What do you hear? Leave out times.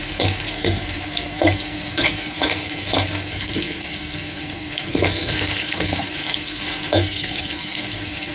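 Chopped garlic sizzling in a metal wok, stirred with a metal spatula that scrapes and clinks against the pan in quick runs of strokes.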